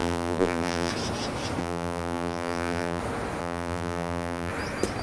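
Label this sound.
bird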